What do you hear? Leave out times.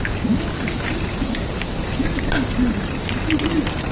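A Shiba Inu chewing a piece of apple, with scattered crisp crunches.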